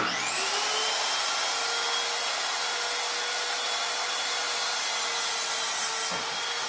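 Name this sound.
miter saw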